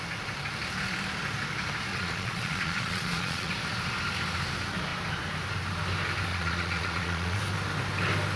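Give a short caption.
Diesel engine of the DM-13, a small rail maintenance motor car, running steadily as it hauls a flatcar carrying a mini excavator along the track, growing louder as it draws near.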